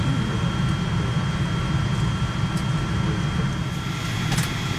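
Steady low rumble of cabin noise inside a Boeing 777-200 airliner, with faint steady high-pitched tones above it and a small click about four and a half seconds in.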